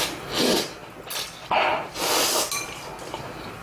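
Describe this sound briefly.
A person slurping instant ramen noodles with chopsticks.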